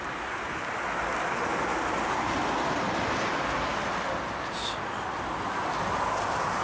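Road traffic passing on a wet street: tyre and engine noise of cars and a van going by, swelling twice as vehicles pass.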